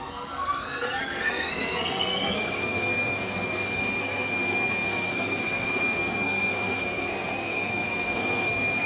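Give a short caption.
Haas TL-1 CNC lathe spindle spinning up.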